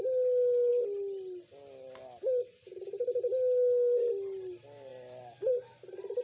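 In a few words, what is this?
dove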